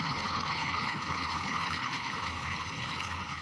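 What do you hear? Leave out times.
TAFE 5900 DI tractor's diesel engine running steadily under load while it drives a rear-mounted rotary tiller through the soil.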